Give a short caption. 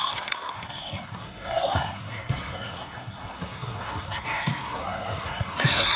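Indoor volleyball rally sounds in a large, echoing gym: sneakers squeaking on the court, the ball being struck now and then with sharp knocks, and players and spectators calling out.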